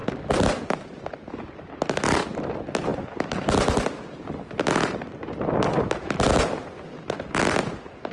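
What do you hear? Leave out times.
Evolution Fireworks Dragon Box 3, a 100-shot compound fireworks cake, firing in quick succession.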